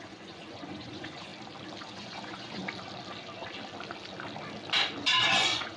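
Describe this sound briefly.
Thin chicken curry gravy simmering and bubbling in a pan, with a ladle stirring through it and a few soft clinks against the pan.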